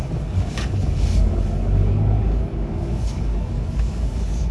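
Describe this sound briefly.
Car cabin noise as the car pulls away from traffic lights and drives on.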